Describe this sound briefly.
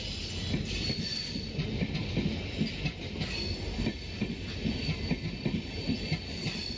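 Passenger train coaches rolling past: a constant rapid clatter of steel wheels on the track, with a steady high-pitched wheel squeal over it.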